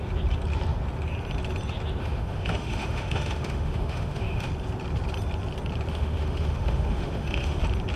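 Shared bicycle rolling along a paved path: steady tyre noise and a light rattle of loose parts, with a denser clatter about two and a half seconds in, over a low wind rumble on the microphone.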